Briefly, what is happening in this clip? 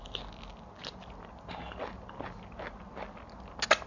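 Close-miked chewing and wet mouth sounds of a person eating pounded yam and egusi soup by hand, with scattered sharp smacks and clicks.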